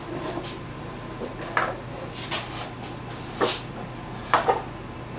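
A handful of light wooden knocks and clunks as a weighted sled on rollers is pulled up a wooden ramp and set in place, over a low steady hum.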